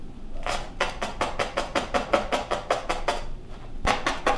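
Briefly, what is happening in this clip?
Punch needle punching yarn through stretched fabric.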